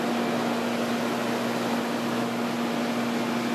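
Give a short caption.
Plastic film washing and recycling line running: electric motors, washers and blowers make a loud, steady hum over a constant mechanical rush.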